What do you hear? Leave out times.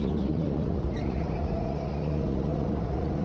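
Go-kart engine running hard through a lap, its revs dropping and climbing again several times as it slows for corners and accelerates out.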